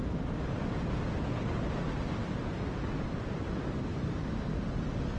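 Steady wind noise on the microphone over the wash of sea surf.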